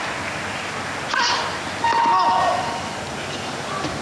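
Tennis on a grass court: a single sharp crack of a racket striking the ball about a second in, followed by a short shouted call from the court, over a steady crowd murmur.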